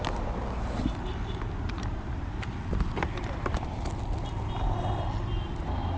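Street traffic with a steady low rumble. Knocks, clicks and rubbing from a helmet-mounted camera being moved, with the sharpest clicks in the middle.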